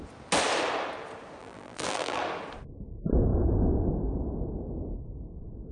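Blank-firing pistol shots: two sharp cracking reports about a second and a half apart, each with a short ringing tail, followed about a second later by a duller, muffled bang that fades slowly.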